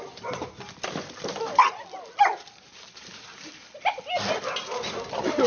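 Several dogs barking and yelping in a scuffle at close quarters. There are sharp cries about two seconds in and again near four seconds, and the loudest, busiest stretch comes near the end.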